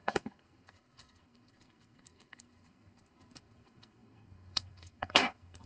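Small plastic clicks and ticks from handling a 2008 Honda Civic power window master switch circuit board, with a cluster of clicks at the start and a louder, short scratchy scrape about five seconds in.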